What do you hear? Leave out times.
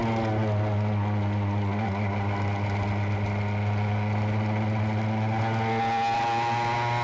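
Honda RS125 single-cylinder two-stroke racing engine running hard at high revs, heard from on the bike. Its note holds steady.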